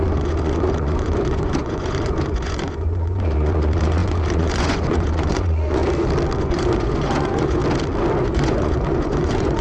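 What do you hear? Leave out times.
A vehicle driving along a stone-paved street: its engine running with a low hum that comes and goes in stretches, mixed with loud road rumble and wind noise on the microphone.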